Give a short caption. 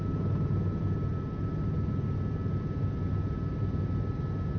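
Helicopter in flight heard from inside its cabin: a steady, loud drone of engine and rotors with a constant high whine over it.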